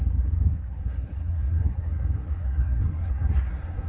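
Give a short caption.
Amtrak passenger train rolling past at close range: a steady low rumble of steel wheels on the rails.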